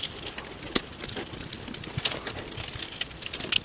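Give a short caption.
Scattered clicks, taps and scrapes of hands working with tools and parts on a workbench while glue is spread on a steel steering-wheel spoke ring and a wooden hoop.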